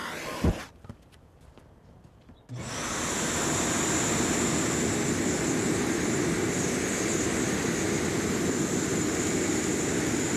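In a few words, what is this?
forge blower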